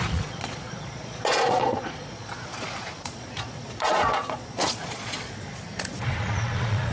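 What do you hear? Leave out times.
Scattered clicks, knocks and scrapes as live spiny lobsters are handled and their shells cut, with a few louder knocks and a low hum that comes and goes.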